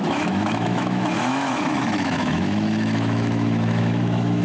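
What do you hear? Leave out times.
Demolition-derby minivan engines revving hard, rising and falling in pitch again and again.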